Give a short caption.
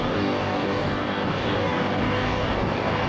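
A motor scooter's engine drones steadily under riding wind and road noise, its pitch shifting a few times.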